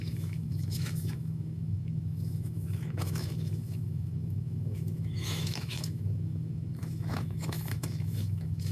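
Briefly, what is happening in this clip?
Scattered soft rustles and clicks of trading cards being handled and slid into plastic sleeves and toploaders, over a steady low hum.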